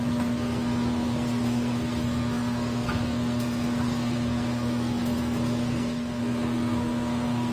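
Steady low machine hum with a constant drone, unchanging throughout.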